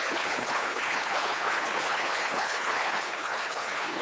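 A large group of people clapping together in sustained applause, steady throughout.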